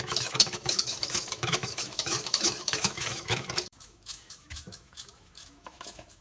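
Wire whisk beating flour batter in a stainless steel bowl: fast, continuous scraping and clicking of the wires against the metal. It stops abruptly about three and a half seconds in and gives way to softer, scattered clicks as the whisk works through seaweed in the batter.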